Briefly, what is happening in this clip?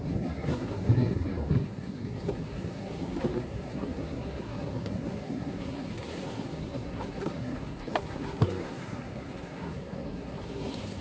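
Wind buffeting the microphone over choppy sea water, with waves splashing and lapping; a rough rumble that swells and eases irregularly.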